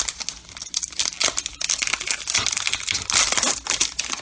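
Shiny wrapper of a 2022 Topps Chrome baseball card pack crinkling and tearing as it is handled and ripped open across the top: a dense run of sharp crackles, busiest in the second half.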